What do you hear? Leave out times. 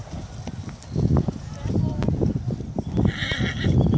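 A horse trotting on grass, its hooves thudding dully.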